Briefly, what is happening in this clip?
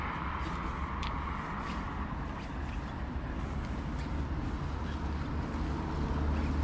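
Cars passing on a road one after another, each a swell of tyre and engine noise that rises and fades.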